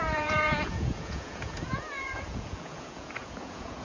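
A child's high-pitched wordless call, held for almost a second, then a shorter call that rises and falls in pitch about two seconds in, over a steady low rumble of wind on the microphone.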